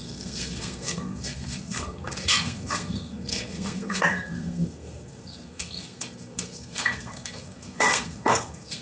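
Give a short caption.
Kitchen knife cutting an onion held in the hand over a stainless steel bowl: faint scattered clicks and taps of the blade and falling pieces.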